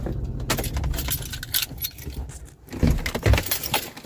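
Keys jangling and clicks from handling inside a pickup truck's cab, over the low steady hum of the parked truck's idling engine. The hum dips briefly, then two louder knocks come about three seconds in.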